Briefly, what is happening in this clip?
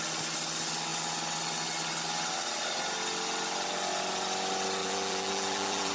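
A homemade band sawmill running at full speed, its band blade ripping lengthwise through a sengon (albizia) log to cut boards. The sound is a steady, loud sawing noise over a machine hum whose pitch drifts up and down.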